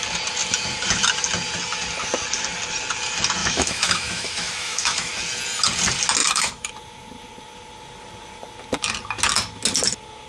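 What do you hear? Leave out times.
K'nex ball machine running: plastic balls clicking and rattling along the plastic tracks and motor-driven lifts in irregular bursts, over a faint steady hum.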